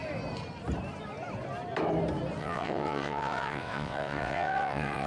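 Indistinct voices of players and spectators calling out across an outdoor football field. There is a sharp clap-like crack about two seconds in and a second one just under a second later.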